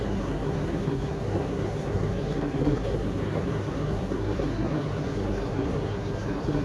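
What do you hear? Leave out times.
Steady bubbling and gurgling of air-driven aquarium sponge filters, over a steady low hum.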